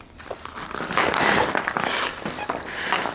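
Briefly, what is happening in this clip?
Hockey skate blades moving on ice.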